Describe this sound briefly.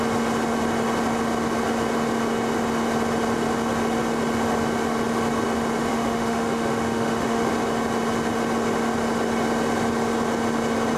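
Cessna 185's piston engine and propeller in flight, a loud, steady drone that holds one pitch with a strong low hum and its overtones.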